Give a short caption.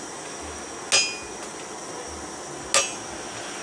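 Hammer striking a wooden-handled, wire-bound hot cutter to split a red-hot steel bar on an anvil.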